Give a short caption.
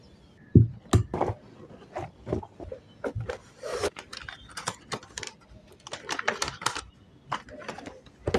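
Study papers, notebooks and a plastic file folder being handled and packed into a handbag.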